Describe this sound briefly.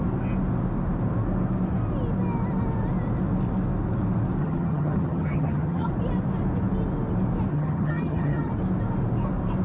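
Steady, loud cabin noise of a Boeing 747-400 in flight: a constant drone of engines and airflow with a strong low hum. Faint, indistinct voices come through in the background.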